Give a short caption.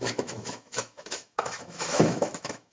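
Handling noise from a cardboard box and a plastic clamshell pack on a wooden workbench: a series of short rustles, scrapes and light knocks with brief pauses between them.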